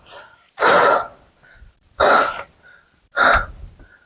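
A person breathing hard, four heavy breaths a little over a second apart, from the exertion of climbing a steep mountain trail.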